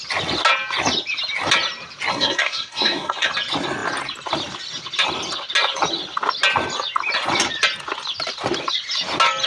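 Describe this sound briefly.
Hand milking a cow.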